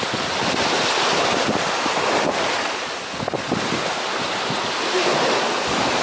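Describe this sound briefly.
Surf washing on a beach, with wind buffeting the microphone. Short rustles and crinkles come through as a nylon tent rainfly is pulled into place.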